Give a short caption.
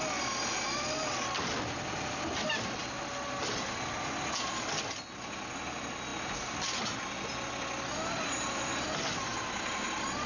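Automated side-loader garbage truck working at the curb. The engine revs and the hydraulic whine rises and falls repeatedly as the arm lifts and tips a cart.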